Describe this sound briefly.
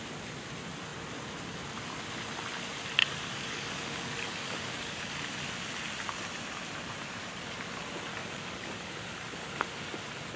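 Steady rushing outdoor background noise with a few sharp clicks.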